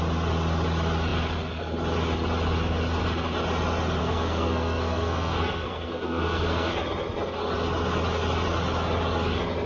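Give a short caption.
Cessna 172's piston engine and propeller droning steadily, heard inside the cockpit, with a few brief dips in level.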